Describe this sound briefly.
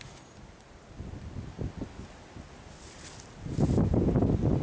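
Wind buffeting the camera microphone: a quieter stretch.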